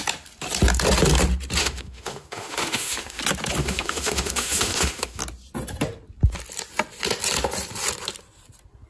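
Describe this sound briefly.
Plastic air-cushion packing being handled and crumpled.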